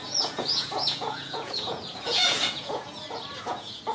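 Chickens clucking in a run of short calls, several a second, with high chirps over them and a louder rasping call about two and a half seconds in.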